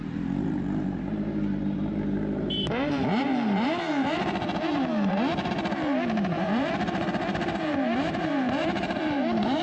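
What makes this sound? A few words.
motorcycle exhaust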